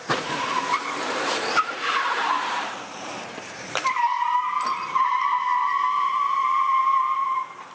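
Car tyres squealing on the tarmac. First comes a rough skid lasting a couple of seconds, then a sharp knock about four seconds in, then a long steady squeal that cuts off shortly before the end.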